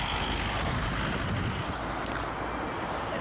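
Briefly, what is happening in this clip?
City street traffic.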